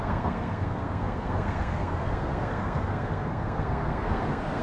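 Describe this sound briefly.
City street traffic: a steady low rumble of cars and engines going by on the road.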